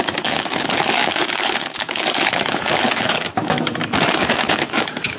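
Thin clear plastic polybag crinkling as it is torn open by hand and the plastic model-kit runners are pulled out. It is a continuous crackle broken by many small sharp clicks.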